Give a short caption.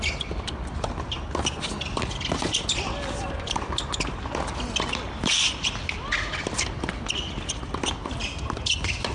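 Tennis rallies: a ball struck hard by racket strings and bouncing on the court, giving sharp pops at irregular intervals.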